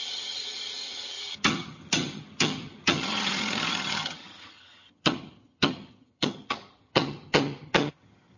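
Angle grinder cutting through a seized leaf-spring bolt with a steady whine, then sharp hammer blows on steel: four strikes about half a second apart, another short stretch of grinding, then about seven more strikes. The sound stops abruptly near the end.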